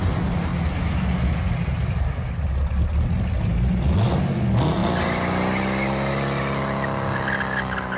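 Second-generation Chevrolet Camaro Z28's V8 revving hard in a burnout. The engine note climbs sharply about halfway through, and the spinning rear tyres squeal for the last few seconds.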